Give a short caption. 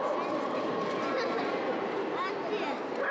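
A dog barking and yipping amid voices.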